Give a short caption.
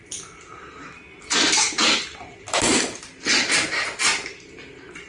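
A person eating soup with starch and fish close to the microphone.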